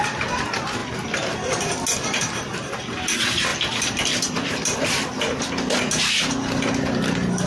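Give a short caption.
A dog eating dry kibble from a metal pot: irregular crunching and clinking as pellets and its muzzle knock against the metal.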